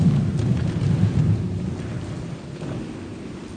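Hoofbeats of a cantering horse on soft indoor-arena footing: dull, low thuds that fade about halfway through as the horse moves away.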